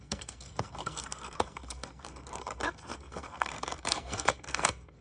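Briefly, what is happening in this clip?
A small cardboard box being opened by hand: irregular scraping, rustling and sharp little clicks of card flaps and sides.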